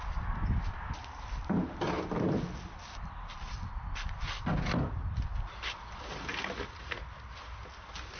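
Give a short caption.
Clunks and knocks of a steel spare wheel and other items being handled in a car's boot.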